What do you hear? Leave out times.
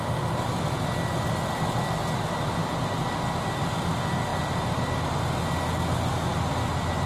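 Steady hum of parked electric trains' onboard equipment idling on depot sidings.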